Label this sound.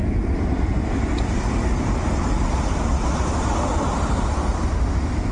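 surf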